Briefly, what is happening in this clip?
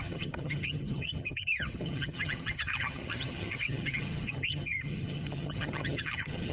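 Red-whiskered bulbuls chirping at the nest.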